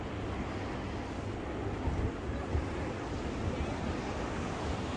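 Sea surf washing steadily against a rocky shore, with wind on the microphone.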